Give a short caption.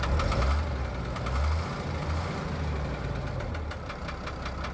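Cummins six-cylinder turbo diesel of a Ford F650 dump truck idling with a steady diesel clatter.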